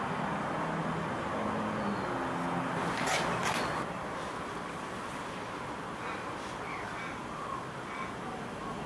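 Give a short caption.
Small steel parts and hand tools clinking and tapping against each other and the pedal box as a cable linkage is fitted.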